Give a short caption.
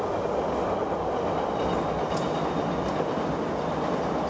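A train passing close by.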